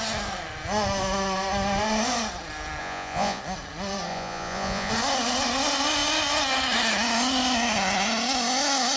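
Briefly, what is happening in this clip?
Radio-controlled off-road car's small engine revving up and down as it laps the track.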